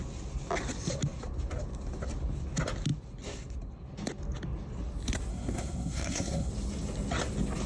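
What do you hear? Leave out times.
Fingers pressing and smoothing clay-like putty onto a leaking copper pipe for a temporary leak repair: irregular soft taps and scrapes over a low steady hum.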